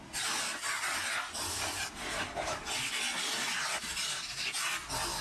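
Fingertips rubbing washi tape down onto a paper journal page: a scratchy, uneven rasping that starts about half a second in and carries on.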